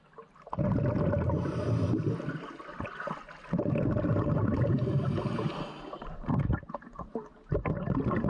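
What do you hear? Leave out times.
Water churning and gurgling in loud, irregular surges, broken by a few short quieter gaps.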